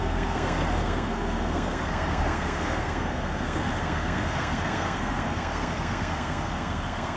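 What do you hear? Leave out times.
Steady drone of a Meteor hydrofoil's diesel engines as it cruises past, blended with wind on the microphone and small waves lapping on the shore.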